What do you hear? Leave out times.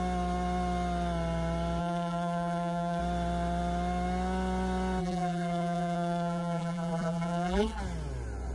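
Chainsaw cutting wood. A low steady rumble comes first.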